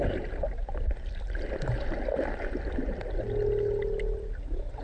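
Underwater recording of minke whales: steady water rumble with scattered clicks and knocks, the sharpest a little over half a second in, and a held whale tone lasting about a second from about three seconds in, then a short higher tone near the end.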